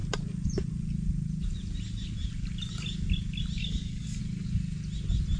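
Birds chirping, a quick run of short high calls lasting a few seconds, over a steady low rumble.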